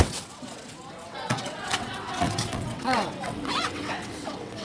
Qingzhing St. green bean soup慶忠街綠豆湯 - Greeting and lading out the green bean soup
Greeting and lading out the green bean soup in the store. 綠豆湯承裝與招呼聲
West Central District, Tainan City, Taiwan, 13 May 2014, 14:46